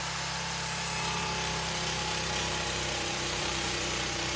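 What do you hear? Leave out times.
Small engine of a wheeled hydraulic post hole auger running steadily while the auger head drives a steel ground screw into the soil.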